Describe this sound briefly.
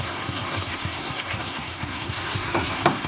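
Spatula stirring thick, creamy chicken karahi gravy in a non-stick karahi: faint wet sloshing from the sauce.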